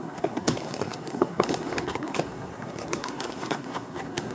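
Hex key turning small bolts through the plywood mounts into the tail of a foam RC plane: a run of light, irregular clicks and ticks as the wrench is worked and the bolt is snugged up.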